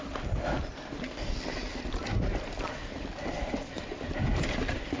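Mountain bike rolling over a rough trail, with wind buffeting the microphone and sharp knocks and rattles from the bike over bumps, two of them standing out in the middle.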